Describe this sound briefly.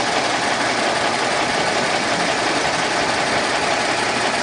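Kenworth cabover truck's diesel engine idling steadily, heard up close behind the cab.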